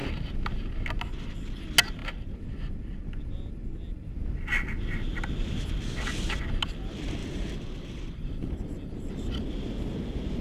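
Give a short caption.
Wind buffeting an action camera's microphone in flight, a loud, steady low rushing noise.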